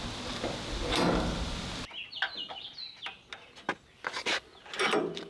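Sawmill log clamp worked by hand against a log, with one loud metal clank about half a second in; after that, a series of short, high chirps and small clicks.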